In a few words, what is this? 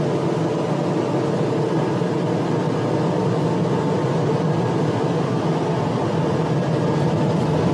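machinery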